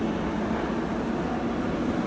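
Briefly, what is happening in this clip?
An Em-series (81-501/502/503) metro train pulling out of the station and gathering speed. The motor whine rises in pitch over a steady rumble of wheels on the rails, with about four short high wheel squeals.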